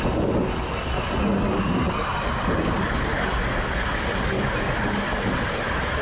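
Close-up rolling noise of the steel driving wheels of D&RGW 491, a 2-8-2 Mikado steam locomotive, on the rail of a tight curve: a steady rumble and rattle.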